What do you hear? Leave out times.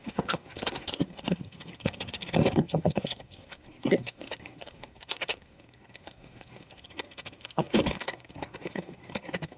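A screwdriver backing screws out of a tripod's head while the tripod is handled: scattered clicks, taps and knocks of metal and plastic parts, with quiet gaps between.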